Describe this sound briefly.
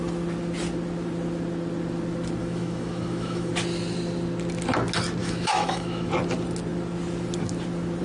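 Knife and hands working raw chicken thighs on a plastic cutting board: scattered light knocks and clicks, over a steady low hum.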